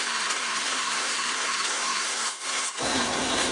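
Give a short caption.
Benchtop drill press running with a steady motor whine while a 1/4-inch bit drills through a thin metal bracket.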